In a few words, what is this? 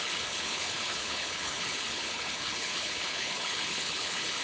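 aircraft engine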